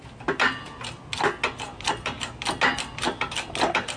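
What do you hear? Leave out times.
Hydraulic bottle jack in a shop press being pumped by its handle.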